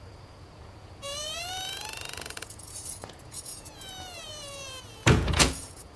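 Wooden door's hinges creaking as it swings open, a long rising squeak followed by a slower falling one, then a heavy thud near the end.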